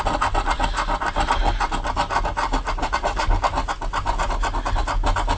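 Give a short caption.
A coin scratching the coating off a scratch-off lottery ticket.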